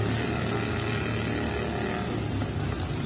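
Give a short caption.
Many riding lawn tractor engines running at once under throttle, a loud steady mechanical drone.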